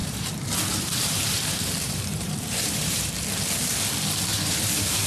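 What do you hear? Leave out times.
Plastic-gloved hands working raw ground-meat stuffing into a deboned chicken's skin: a soft, continuous crackly rustling and squishing, over a faint low hum.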